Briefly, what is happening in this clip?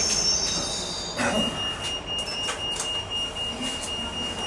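London Underground station passenger lift travelling in its shaft.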